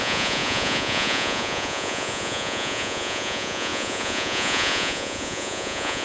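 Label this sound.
surf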